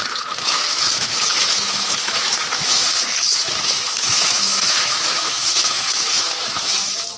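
Long king grass leaves rustling and scraping against the phone as it is pushed through the plants, a rough crackling hiss that rises and falls and stops just before the end.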